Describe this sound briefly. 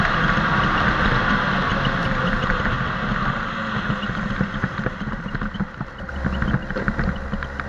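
Racing kart engine heard from on board.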